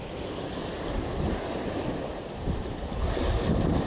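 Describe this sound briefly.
Sea waves washing against the boulders of a rock jetty, with wind buffeting the microphone.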